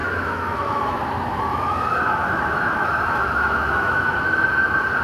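Emergency-vehicle siren wailing in a played-back soundtrack. Its one slow tone falls over about a second and a half, then rises and holds high.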